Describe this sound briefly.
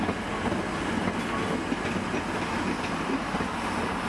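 A four-car Transport for Wales multiple-unit passenger train passing alongside the platform, giving a steady, even sound of its wheels running on the rails.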